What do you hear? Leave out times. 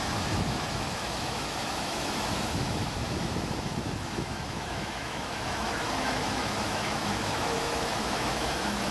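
FlowRider surf simulator running: the steady, loud rush of its pumped sheet of water pouring up the ramp, hissing as a bodyboarder cuts through it.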